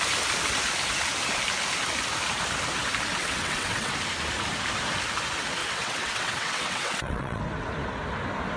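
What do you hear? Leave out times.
Raw sewage cascading down a cliff and splashing over a wall into a pool: a steady rushing, splashing water noise.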